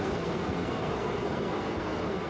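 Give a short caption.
Train passing on the tracks: a steady rumble of wheels on rail.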